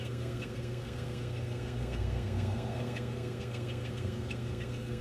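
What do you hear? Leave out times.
Steady low hum of running machinery, with scattered faint metallic ticks as the nut on a filter-drier core's end plate is turned down by hand.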